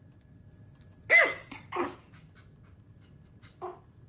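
Small fluffy dog barking: one sharp, loud bark about a second in, a second shorter bark just after, and a faint short sound near the end.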